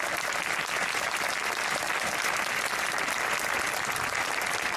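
An audience applauding, a steady, dense clapping.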